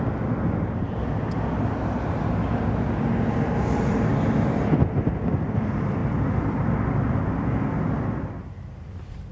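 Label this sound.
ambient noise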